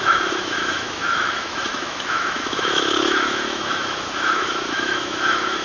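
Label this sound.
motorcycle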